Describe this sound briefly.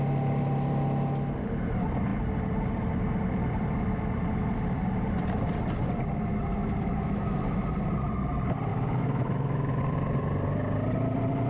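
Honda Africa Twin 750's V-twin engine running under way, heard from close by on the bike, over steady wind and road noise.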